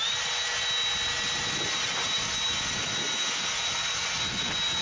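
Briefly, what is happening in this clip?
Spin-It-Off magnet tool's small electric motor running with a steady high whine, spinning its magnetic rod so the magnetite tumbles end over end and lets go of the gold.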